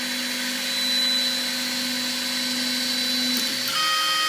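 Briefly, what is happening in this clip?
ORD Bot Hadron 3D printer's stepper motors whining steadily as they drive all three axes home at the same time.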